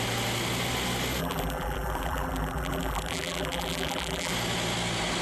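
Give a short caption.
Scania N310UA articulated bus's diesel engine running as the bus is driven, heard inside the cabin from the back seats, with road and body noise; the engine note shifts up and down in steps several times.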